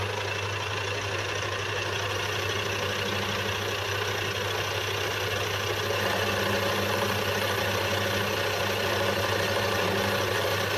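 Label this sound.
lathe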